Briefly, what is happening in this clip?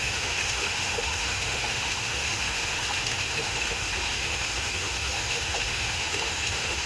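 Small garden waterfall, a thin stream of water falling over a stone ledge into a pond, splashing and trickling steadily.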